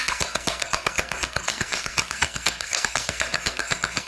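A deck of tarot cards being shuffled by hand: a fast, steady run of light card clicks, about ten a second.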